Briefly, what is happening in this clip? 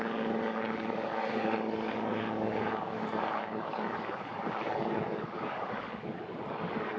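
Sikorsky S-76B helicopter with twin turboshaft engines flying by: engine whine over the beat of the rotors.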